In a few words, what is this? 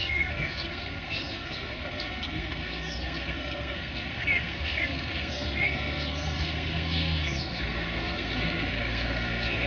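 birds and train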